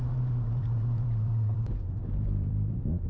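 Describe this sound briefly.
Mazda FC RX-7's 13B rotary engine running at steady revs under way.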